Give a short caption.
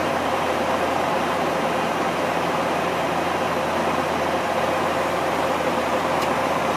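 Flight-deck noise of a De Havilland Canada Dash 8 Q400 in cruise: the steady drone of its PW150A turboprops and propellers, a low hum under the rush of air.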